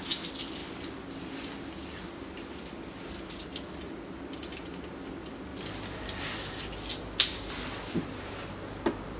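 Metal-link wristwatch bracelet clicking as it is handled and worked at its clasp. The clicks are small, sharp and scattered, one near the start and a cluster of several in the last four seconds, over a faint low hum.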